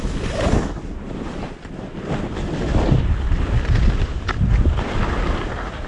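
Skis hissing through fresh powder snow in swelling surges as the skier turns, over a steady low rumble of wind on the microphone.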